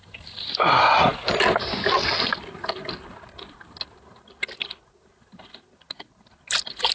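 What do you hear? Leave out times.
Several irregular bursts of rubbing and scraping handling noise against the boat's hull, with quiet gaps between.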